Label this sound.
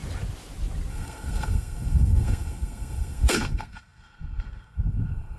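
rifle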